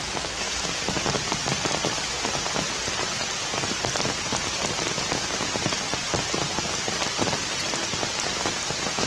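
Steady rain falling, fairly loud, with the sharp taps of many single drops striking nearby surfaces.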